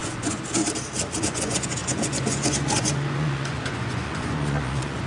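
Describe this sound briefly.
A stiff paintbrush scrubbing paint onto balsa wood, the bristles scratching in quick strokes. The scrubbing comes in long stretches with a couple of short pauses, and there are a few light knocks.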